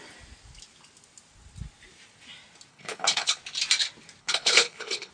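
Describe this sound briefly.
Pots and metal utensils clattering and scraping.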